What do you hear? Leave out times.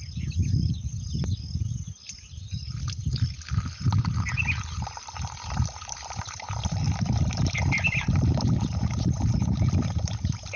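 Insects buzzing steadily, with a few short bird chirps and low rumbling underneath.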